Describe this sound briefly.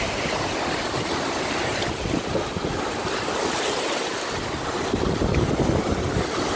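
Small surf waves washing up over sand at the water's edge, with wind buffeting the microphone.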